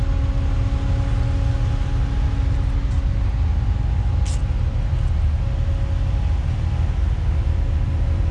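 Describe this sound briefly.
A car engine running steadily with a low rumble.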